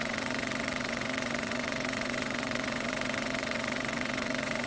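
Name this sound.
machine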